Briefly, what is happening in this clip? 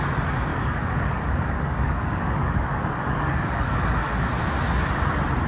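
Steady traffic noise from cars on a nearby road, an even rumbling hum with no distinct events.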